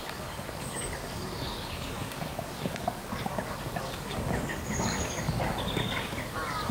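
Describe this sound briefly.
Hoofbeats of an Anglo-Arabian mare cantering and jumping fences on a sand arena: irregular dull thuds.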